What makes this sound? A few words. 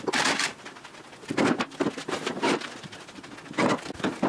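power drill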